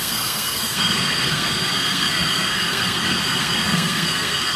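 Narrow-gauge steam locomotive running with a steady low rumble. The sound changes abruptly about a second in.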